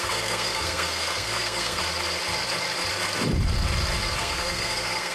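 Battery-powered toy blender running with a steady whirring buzz and a faint high whine. About three and a half seconds in, a short low thump sounds.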